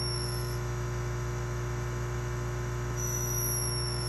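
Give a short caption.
Steady hum of laboratory oxygen-measurement equipment, chiefly a Sable Systems FoxBox oxygen analyser.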